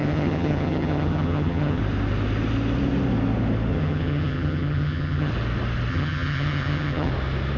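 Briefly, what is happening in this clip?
Motorcycle engine running while riding, with wind noise on the microphone.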